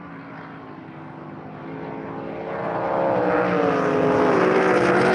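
Racing boat engine running on the lake, getting steadily louder over the seconds, its pitch wavering and dipping a little near the end.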